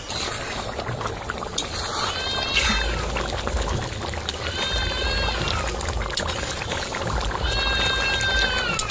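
An animal calls three times, each call about a second long and rising then falling in pitch. A steel ladle clinks sharply against the kadai a few times as the curry is stirred.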